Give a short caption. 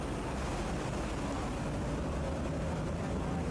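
Boat engine running steadily with a low drone, under a rushing noise of wind and water as the boat moves along.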